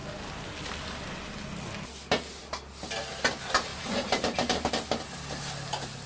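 Fried rice sizzling in a wok as it is stir-fried with a long metal ladle. In the second half the ladle clanks against the wok again and again in quick strokes.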